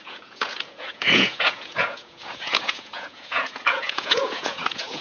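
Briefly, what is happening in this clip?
Two Staffordshire-type terriers, an older Staffy and an American Staffordshire terrier puppy, playing rough: short barks, yips and whimpers come in irregular bursts, mixed with scuffling.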